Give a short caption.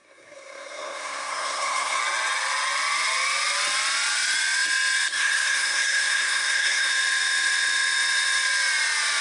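Sieg SX2P mini mill's spindle motor starting up after a few clicks.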